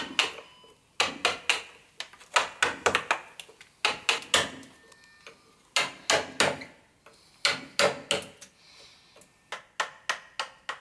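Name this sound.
mallet and chisel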